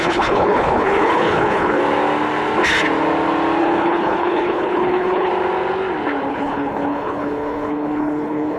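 Two drag-racing cars accelerating hard away down the strip, their engines climbing in pitch through the gears, the note dropping at an upshift about two seconds in and again about six seconds in. A sharp crack sounds about three seconds in.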